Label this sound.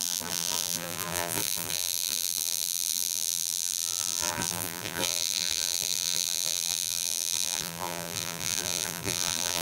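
marker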